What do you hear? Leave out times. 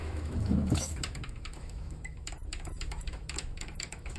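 Small metal lathe running with a cue shaft in its chuck.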